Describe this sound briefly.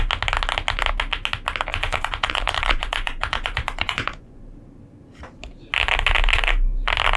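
Fast typing on a QK65 gasket-mount custom mechanical keyboard with lubed Moondrop tactile switches, an aluminium plate and GMK keycaps.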